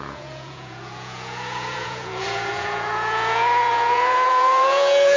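Honda CBX 1000's air-cooled inline-six engine approaching under acceleration, growing steadily louder as its pitch climbs, then dropping sharply in pitch as the bike passes at the end.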